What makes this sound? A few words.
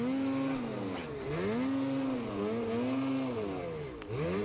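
snowmobile engine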